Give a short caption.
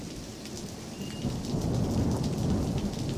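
Rain falling steadily.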